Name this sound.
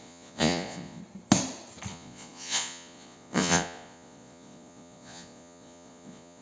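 cordless drill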